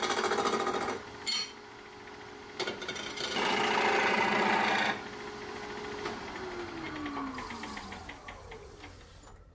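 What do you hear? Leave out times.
Turning tool cutting a spinning resin-and-burl hybrid orb on a wood lathe: a loud scraping hiss in long stretches with short pauses, over the lathe's steady hum.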